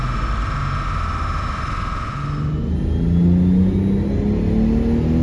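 Turbocharged Toyota 2JZ straight-six running under load on a chassis dyno, first holding a steady speed with a high whine, then from about two and a half seconds in pulling hard with the revs climbing steadily. The sequential twin-turbo setup's actuators are not all working, so the engine makes only partial boost.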